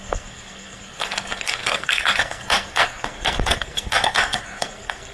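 Hard plastic toy kitchen pieces clicking and clattering as they are handled: a quick run of sharp clicks and knocks starting about half a second in and lasting around three seconds.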